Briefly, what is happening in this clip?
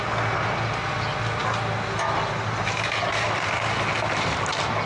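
Wood cracking and splintering in repeated irregular crashes as a Hitachi excavator's grab pulls apart a house's timbers, with the excavator's diesel engine running steadily underneath.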